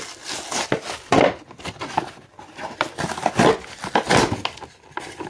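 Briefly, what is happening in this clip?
A toy's blister pack being torn open by hand.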